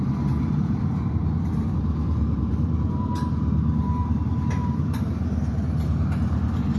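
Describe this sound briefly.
Two EMD GP38-2 diesel-electric switcher locomotives running, their two-stroke diesel engines giving a steady low rumble as they move a cut of tank cars.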